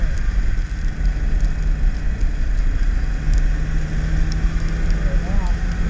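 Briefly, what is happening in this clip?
BMW E36 328is straight-six engine running at steady part throttle at about 45–50 mph, heard from inside the cabin over a heavy rumble of road and wind noise. Faint crackling ticks come and go over the top.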